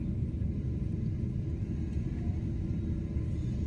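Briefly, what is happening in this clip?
Steady low rumble of an airliner's engines and rushing air, heard inside the passenger cabin on the descent to land, with a faint steady hum above it.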